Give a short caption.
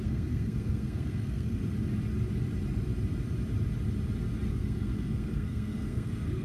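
Steady low rumble of a Boeing 737-800 in flight, heard inside the cabin: the CFM56-7B jet engines and the airflow over the fuselage.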